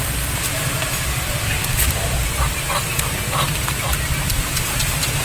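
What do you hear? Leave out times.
Water splashing and dripping as a plastic dipper is scooped and poured over a bucket, over a steady low rumble.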